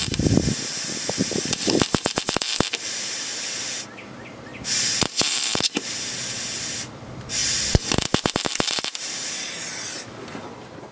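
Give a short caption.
Arc welding on the truck's engine-bay sheet metal.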